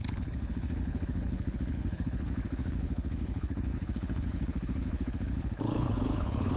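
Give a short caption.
Four-stroke single-cylinder KTM EXC enduro motorcycles riding along a dirt trail at moderate throttle, the engine running with a steady pulsing beat.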